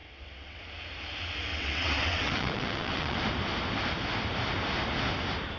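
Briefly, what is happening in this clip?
E5-series Shinkansen passing through the station at speed without stopping.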